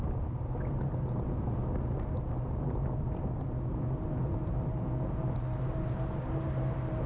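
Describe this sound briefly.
Steady wind and road rumble from a moving e-bike, with a constant motor hum.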